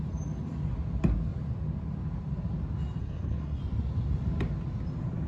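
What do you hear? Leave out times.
Steady low engine rumble.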